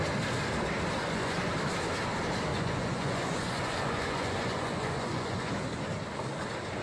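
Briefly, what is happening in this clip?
Loud, steady grinding and scraping of a cruise ship's steel hull driving up onto the shore as it is beached for scrapping.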